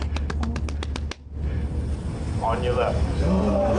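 Radio static crackling in an earpiece, a rapid run of clicks about ten a second that cuts off suddenly about one and a half seconds in. A thin, tinny voice comes over the radio near the end.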